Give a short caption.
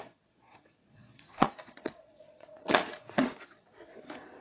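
Corrugated cardboard mailer box handled and opened by hand: scattered taps and knocks of cardboard with soft scraping between.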